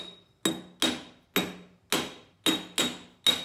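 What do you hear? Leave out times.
Hammer striking the steel shaft of an old mower-deck blade spindle to drive the spindle out of the deck.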